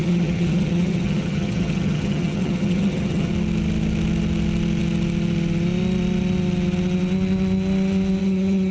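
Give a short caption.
TBS Discovery quadcopter's brushless motors and propellers, heard from on board in flight: a loud, steady buzz with a thin high whine above it, its pitch stepping up and down a few times as the throttle changes.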